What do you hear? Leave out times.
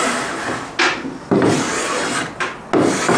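Wood scraping on wood.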